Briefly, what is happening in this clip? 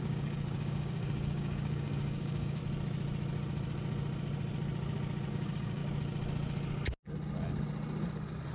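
Small outboard motor pushing an inflatable dinghy, running with a steady hum.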